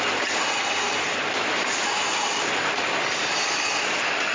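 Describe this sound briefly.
Automatic coating and printing machine running: chain conveyor and rotating spindles making a steady mechanical noise.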